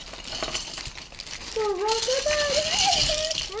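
Small plastic LEGO minifigure parts clicking and clattering inside clear plastic zip bags, with the bags crinkling as hands rummage through them. The clatter is busiest through the middle, where a wordless voice sound runs alongside it.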